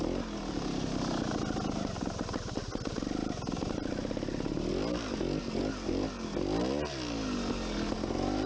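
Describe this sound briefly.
GasGas TXT Pro 280 trials motorcycle's single-cylinder two-stroke engine being ridden, revving up and falling back again and again as the throttle is worked.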